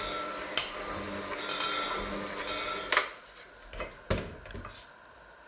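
Electric hand mixer running with its beaters in crumbly dough in a stainless steel bowl, with a sharp clack of beater on metal about half a second in. The motor cuts off suddenly about two and a half seconds in, followed by a few knocks of the mixer and beaters against the bowl as it is set down.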